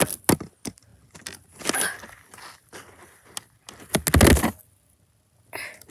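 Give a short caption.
Handling noises as toy figurines are moved over a metal bucket and stone.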